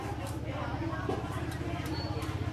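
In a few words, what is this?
engine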